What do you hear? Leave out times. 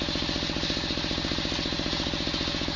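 Engine-driven circular sawmill, a large sharp circular blade spinning freely with the engine running steadily.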